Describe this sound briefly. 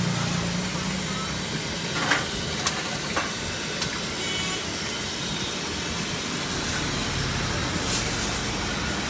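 Road traffic: a steady low engine hum.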